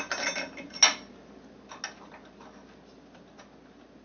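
Small metal clicks and clinks as bolts are threaded by hand into the tool rest's metal base: a quick cluster of sharp clicks, the loudest about a second in, then only a few faint ticks.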